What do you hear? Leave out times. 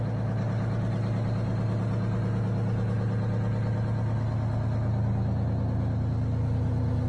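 Heavy diesel truck engine idling steadily.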